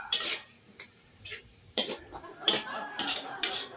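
Metal spatula scraping and knocking against a metal pan while stirring ground pork that is being sautéed. About seven sharp, irregular scrapes come in quick succession.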